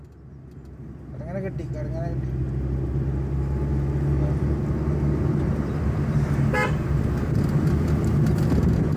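Car engine and road noise heard from inside the cabin while driving a winding hill road, getting louder about one and a half seconds in. A short horn toot sounds about six and a half seconds in.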